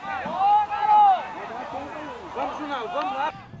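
Several voices shouting and calling out across a football pitch, with one long held shout about a second in; the sound cuts off abruptly shortly before the end.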